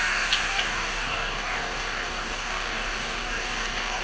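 Steady mechanical running noise with a constant low hum, and a couple of faint clicks about half a second in.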